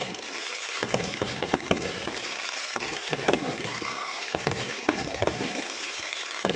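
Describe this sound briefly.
Fireworks going off without a break: dense, rapid crackling with many sharp pops and bangs from ground fountains and aerial bursts.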